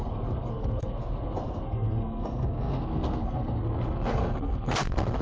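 Car interior heard through a dashcam while driving fast on a wet highway: steady tyre and road noise with a deep rumble. Several sharp knocks and bangs come in the last two seconds, the loudest about four and a half seconds in, as a car ahead crashes and debris flies across the road.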